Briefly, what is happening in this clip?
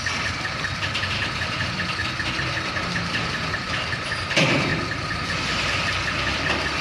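Heavy diesel truck engines running at idle.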